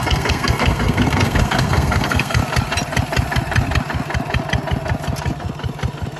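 Kubota ZT140 walk-behind tractor's single-cylinder diesel engine running under load while plowing, with a fast, even beat. It grows fainter near the end as it moves away.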